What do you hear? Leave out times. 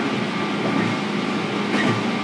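Onboard running sound of a JR 103 series (1500 subseries) electric train, motor car KuMoHa 103-1514, at a steady speed. A continuous rolling roar carries a steady hum and whine, with scattered sharp clicks from the wheels.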